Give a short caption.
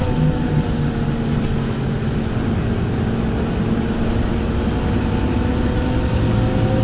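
Irisbus Crossway 12M bus running under way.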